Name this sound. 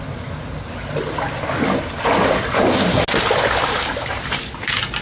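wading water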